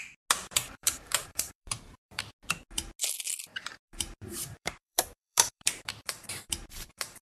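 Quick, irregular clicks and taps of small wooden dollhouse-kit pieces being handled and set down on a wooden tabletop, with two short rustling scrapes, one about three seconds in and one near the end.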